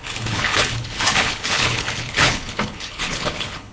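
Plastic wrapping rustling and crinkling in short, faint strokes as a small bench lathe is pulled out of its bag and handled, the loudest rustle about two and a half seconds in.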